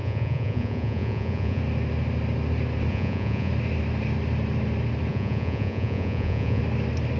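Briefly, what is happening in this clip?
Diesel engine and hydraulics of a Komatsu excavator working a clamshell grab, a steady low rumble.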